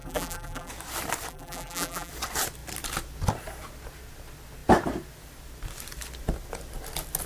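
Football trading-card boxes being opened by hand: wrappers torn and crinkled and cardboard handled, with irregular rustling and scattered sharp rips, the loudest about four and a half seconds in.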